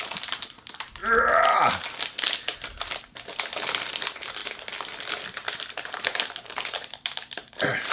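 Plastic candy wrapper crinkling with many small crackles as it is handled and pulled open by hand.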